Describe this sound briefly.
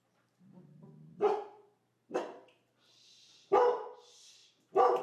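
Dogs barking and growling at each other in a scuffle.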